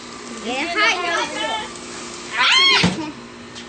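Young children's high-pitched voices, calls and exclamations without clear words, one rising and falling squeal near the three-second mark, followed by a single sharp knock.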